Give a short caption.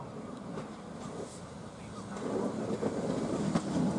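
GB Railfreight Class 73 electro-diesel locomotive approaching and passing close by, building to a loud rumble that cuts off suddenly.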